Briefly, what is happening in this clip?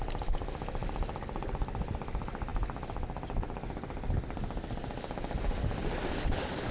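Wind buffeting the microphone in an uneven low rumble, with waves washing against the shore rocks.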